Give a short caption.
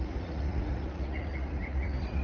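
Outdoor riverside ambience: a low, uneven rumble with faint, scattered bird chirps.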